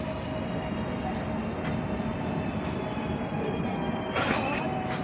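Train running on the rails with a steady rumble, and high, thin wheel squeal setting in about half a second in as several shrill tones held together. A short knock comes about four and a half seconds in.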